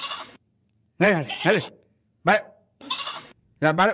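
A goat bleating repeatedly in short calls with brief gaps between them.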